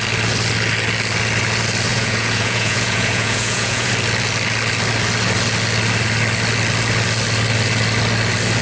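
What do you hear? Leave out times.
New Idea 705 Uni System power unit and Uni Chopper forage harvester running steadily under load while chopping standing corn for silage. It is a steady low engine hum under a broad rushing noise from the chopper.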